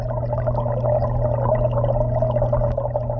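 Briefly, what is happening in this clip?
Steady, muffled rush and churn of water circulating from an aquarium waterfall, heard from underwater inside the tank, with a deep steady drone beneath it.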